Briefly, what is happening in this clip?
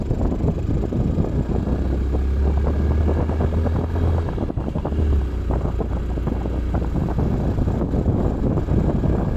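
Motorcycle running along a rough mountain road, its engine under steady heavy wind rumble on the microphone.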